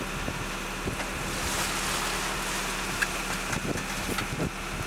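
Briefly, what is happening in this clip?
Wind buffeting the microphone on a boat's deck at sea, over the boat's engine running with a steady low hum and the wash of waves.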